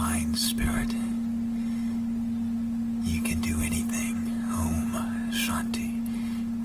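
A steady, single-pitched drone tone held without change, with a man whispering softly in short phrases over it several times.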